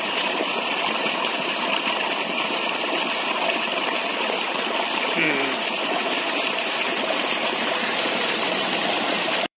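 Water running steadily in an irrigation channel, a continuous rushing hiss with no break. A faint voice is heard briefly about five and a half seconds in.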